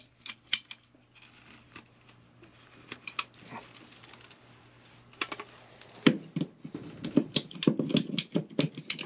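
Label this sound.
pipe cutter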